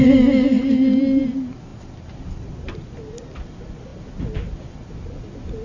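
Women's voices holding a long closing note of a hymn with a wavering vibrato, unaccompanied, which ends about one and a half seconds in; then quiet room tone with a few faint clicks.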